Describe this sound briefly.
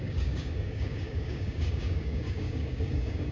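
Koki 104 container flatcars of a freight train rolling past close by.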